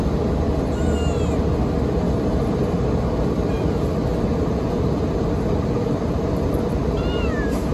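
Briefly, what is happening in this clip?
Kitten mewing: several thin, high-pitched mews at irregular intervals, some gliding down in pitch, over a steady low background rumble.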